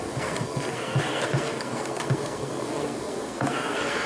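A few light clicks and taps from hands fitting a small antenna onto the RF connector of a circuit-board alarm communicator, with quiet handling noise between them.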